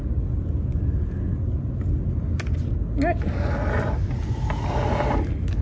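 Paper backing being peeled off a small sheet of adhesive vinyl under transfer tape, a faint crinkling and crackling, strongest a little after the middle.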